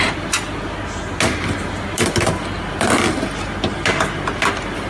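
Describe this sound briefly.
Espresso-bar work sounds at a La Cimbali M39 espresso machine.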